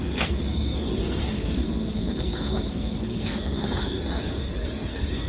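Crickets chirring steadily in a high, even drone, over a low rumble, with a few faint clicks.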